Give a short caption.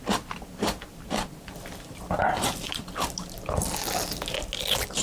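Close-miked eating of a slab of raw beef.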